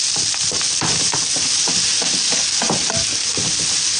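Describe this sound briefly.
Brussels sprouts sizzling in bacon fat and butter in a frying pan, stirred with a wooden spoon: a steady hiss with irregular sharp knocks of the spoon and sprouts against the pan.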